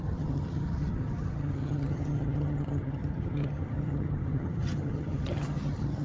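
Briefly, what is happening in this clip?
Steady low rumble of a car driving, heard from inside the cabin, with three brief knocks spread through it.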